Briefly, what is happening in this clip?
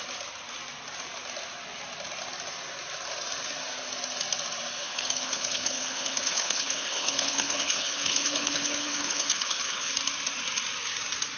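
Model freight train of Taki 1000 tank wagons running on the track: a dense, fine clicking rattle of small metal wheels over the rails with a faint motor hum.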